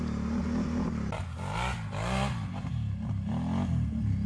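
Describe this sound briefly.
Can-Am ATV engine under way, its revs rising and falling again and again between steadier stretches as the quad is ridden.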